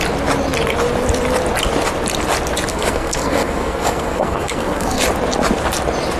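Close-miked chewing of a mouthful of rice, with many short, sharp mouth clicks and smacks throughout.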